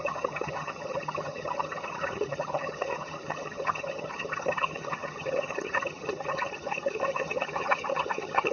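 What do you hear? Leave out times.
Small woodland brook trickling and babbling over mossy rocks.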